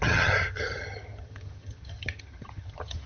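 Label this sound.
person coughing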